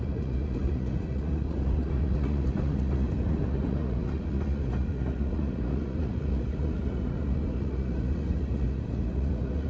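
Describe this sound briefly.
CSX coal train's hopper cars rolling steadily past on steel wheels.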